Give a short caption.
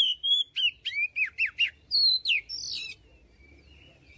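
Oriental magpie-robin (kacer) singing.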